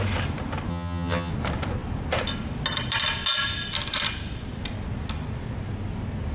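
Small metal hardware clicking and clinking as it is picked up and handled on a workbench, with a dense run of ringing clinks about two and a half to four seconds in. A steady low hum runs underneath.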